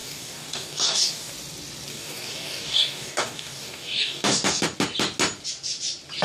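Battered chicken breast pieces deep-frying in hot oil, a steady sizzle, while a slotted spatula stirs them and clicks against the pot. Near the middle comes a quick run of about eight clicks in a second.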